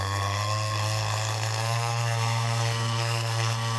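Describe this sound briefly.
Homelite XL two-stroke chainsaw running steadily as it cuts through a large log.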